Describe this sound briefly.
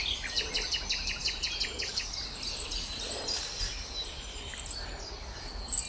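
Several songbirds singing and calling over one another in riverside woodland: quick trills, chirps and whistles overlapping throughout, with a steady low rumble underneath.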